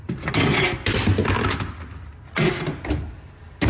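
Clicks and clunks of a plastic meal tray being set into a microwave oven, then the microwave door snapping shut, the loudest click just before the end.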